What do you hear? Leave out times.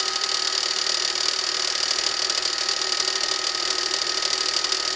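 Helicopter cabin noise: the engine and rotors make a steady hum with a constant high whine.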